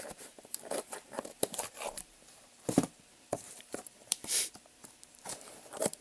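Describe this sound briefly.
Scissors cutting through the packing tape and cardboard of a shipping box: irregular snips and crackles, with a few louder snaps.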